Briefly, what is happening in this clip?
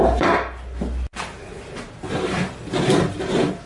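Square plywood blanks handled on a wooden workbench: sharp knocks as pieces are set down, with sliding and rubbing of wood on wood.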